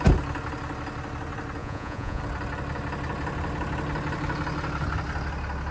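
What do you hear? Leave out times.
A 2011 Ram 5500's 6.7-litre Cummins turbo-diesel idling steadily.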